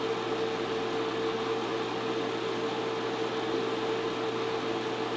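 Projector's cooling fan running: a steady hum with one constant tone over an even hiss.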